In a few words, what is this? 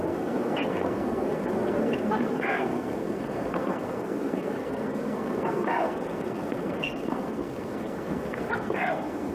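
tennis match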